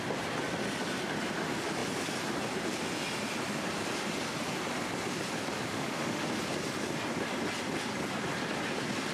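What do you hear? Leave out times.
Freight train of hopper wagons rolling past at steady speed: a continuous loud rolling noise of steel wheels on rails, with the clack of wheels over rail joints.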